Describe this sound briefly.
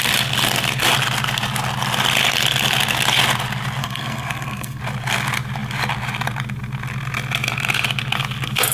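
A plastic spatula clicking and scraping against a glass mixing bowl in sharp separate taps.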